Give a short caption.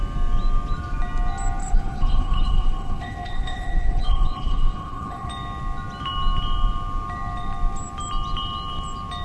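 Wind chimes ringing in the wind, struck at irregular moments so that several long, overlapping tones sound together. A low gusty rumble of wind lies beneath them.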